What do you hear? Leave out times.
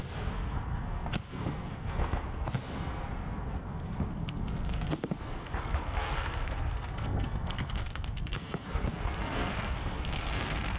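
Fireworks display: aerial shells bursting in quick succession.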